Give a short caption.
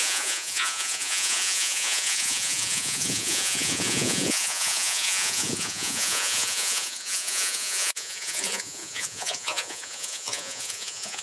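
Continuous crinkling and crackling with many scattered sharp clicks, louder in spells.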